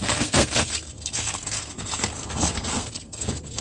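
Packaging crinkling and rustling as a phone-case package is opened by hand: a dense, irregular run of crackles that thins out near the end.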